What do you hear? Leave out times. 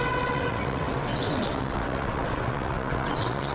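Street ambience: a steady wash of traffic noise.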